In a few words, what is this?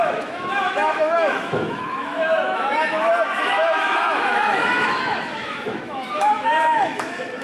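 wrestling ring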